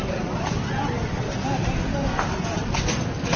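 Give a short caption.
Busy street ambience.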